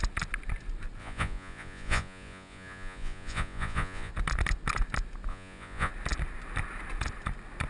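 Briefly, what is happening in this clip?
Mountain bike clattering and rattling over rough ground, with tyre noise and wind rumble on the microphone.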